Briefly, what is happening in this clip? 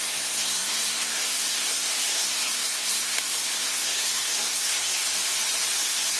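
Chicken pieces sizzling in oil in a frying pan, a steady hiss, with a few faint knocks.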